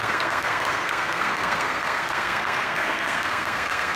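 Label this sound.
crowd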